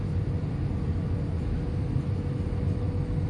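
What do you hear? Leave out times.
Airbus A320 cabin noise on final approach, heard inside the cabin: a steady low rumble of engines and rushing air, with a steady humming tone above it.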